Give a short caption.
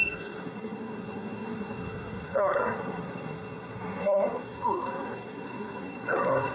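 Steady hum inside a Kone EcoDisc lift car as it travels between floors.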